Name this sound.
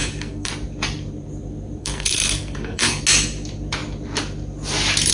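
ratchet wrench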